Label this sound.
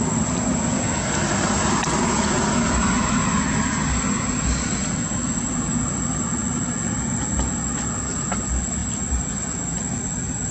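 ambient noise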